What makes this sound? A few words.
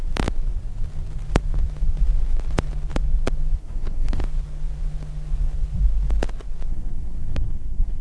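trolling motor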